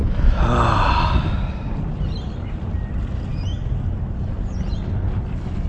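A person's long sigh, about half a second in, over a steady low rumble.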